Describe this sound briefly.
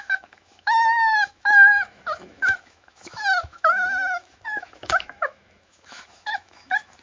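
Very young puppies, about 26 days old, whining and yelping in many short, high calls while feeding on raw meat, with a couple of sharp clicks among them.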